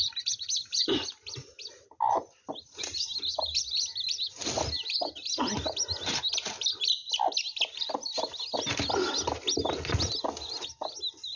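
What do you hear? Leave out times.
Newly hatched chicks peeping rapidly and continuously in high-pitched chirps. Scattered thumps and rustling come from a hand working under the brooding hen in the nest basin.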